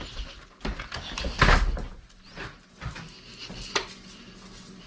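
Footsteps and dogs' paws shuffling on a hard floor, with a few knocks and bumps. The loudest is a thump about one and a half seconds in, and a sharp click comes near the end. A low steady hum comes in about halfway through.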